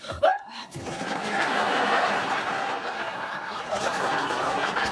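Sitcom studio audience laughing: a sustained wave of many voices laughing together that swells about a second in, after a brief vocal sound from a performer.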